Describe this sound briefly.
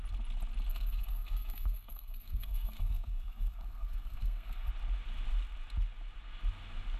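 Wind buffeting an action camera's microphone and tyres rumbling over a dirt trail on a fast downhill mountain-bike descent.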